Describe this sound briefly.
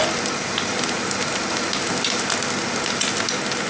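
Egg-dipped banana bread rolls frying in a pan, sizzling steadily, with scattered clicks of metal tongs against the pan.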